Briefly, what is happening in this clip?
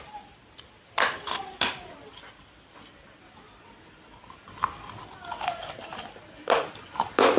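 Biting and chewing pieces of a terracotta clay bowl.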